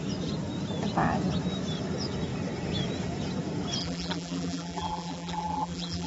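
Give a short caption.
Open-field ambience: a steady high-pitched drone with many short high chirps.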